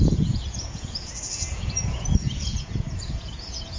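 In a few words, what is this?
wind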